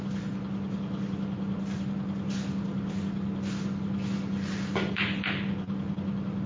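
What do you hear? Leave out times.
Pool balls clacking over a steady low hum.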